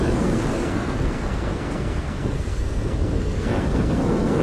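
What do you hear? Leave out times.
Sea waves breaking and washing onto a shingle beach, with wind buffeting the microphone.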